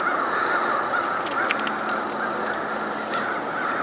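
A distant flock of birds calling without a break, a steady chorus of overlapping, wavering calls, with a few faint ticks about one and a half seconds in.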